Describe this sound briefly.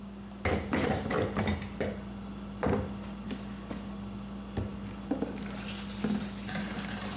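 Gasoline poured from a plastic gas can into a generator's plastic fuel tank.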